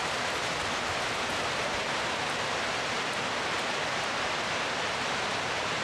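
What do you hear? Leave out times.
Steady, even hiss of a breeze moving through the trees and grass, with no other sound standing out.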